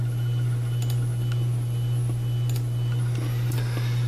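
Steady low hum of a running desktop computer, with a few faint clicks of a mouse button as a dialog box is closed.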